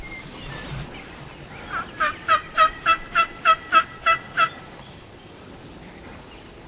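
Merriam's wild turkey yelping: a run of about eight evenly spaced yelps, roughly three a second, starting about one and a half seconds in and lasting about two and a half seconds.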